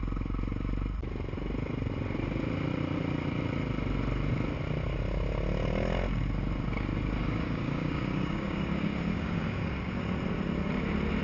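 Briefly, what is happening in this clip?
Honda supermoto motorcycle engine under way, its revs rising and falling as it accelerates and shifts through the gears.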